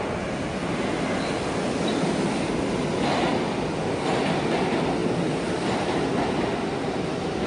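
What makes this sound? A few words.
subway train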